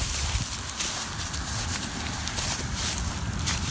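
Footsteps and rustling through dry, dead grass: a run of irregular soft crunches over a low rumble on the microphone.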